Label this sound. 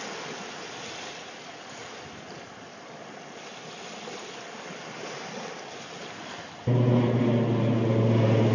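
wind and surf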